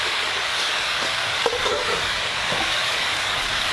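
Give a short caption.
Chayote and chicken stir-fry sizzling steadily in a hot frying pan under a load of freshly added, just-rinsed chayote shoots, with a few faint clicks.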